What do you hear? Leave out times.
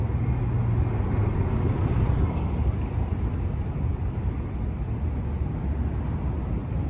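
City street traffic: cars and a minivan passing one after another over a steady hum of road noise.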